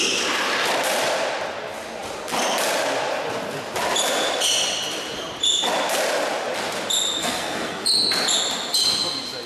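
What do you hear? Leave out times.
A racketball rally in a squash court.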